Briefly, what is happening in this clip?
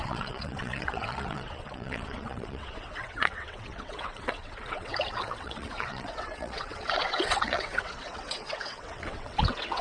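Wind buffeting an action camera's microphone in irregular gusts, a low rumble that swells and fades, with a few stronger gusts along the way.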